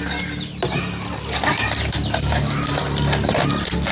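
Chickens and other birds calling close by, with a run of sharp clicks and taps from about a second in.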